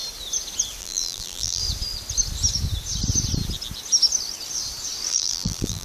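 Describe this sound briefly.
A dense chorus of many small birds chirping and twittering without a break.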